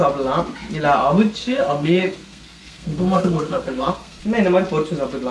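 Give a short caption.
Talking in several stretches over a steady sizzle of food frying in a pan on the stove, which comes through in the pauses.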